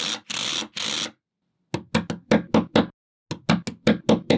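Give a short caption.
Small magnetic balls clicking and snapping together as sheets of them are joined and pressed into a block, with short rattling runs as rows settle into place.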